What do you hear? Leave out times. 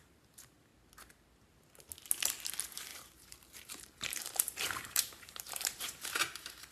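Large mass of mixed slime with foam beads being squished and kneaded by hand, giving a dense run of sticky crackles, clicks and pops as air pockets burst.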